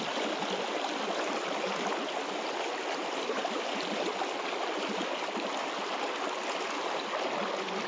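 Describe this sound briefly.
Shallow, rocky mountain creek rushing and gurgling over stones in a steady flow.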